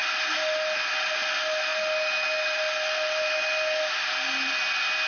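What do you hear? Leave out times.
CNC router's 0.75 kW spindle running a 2 mm end mill through aluminium angle, a steady high whine over a constant rushing noise that does not let up.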